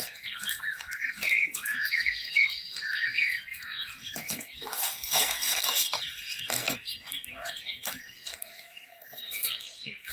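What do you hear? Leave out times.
Small birds chirping and singing throughout.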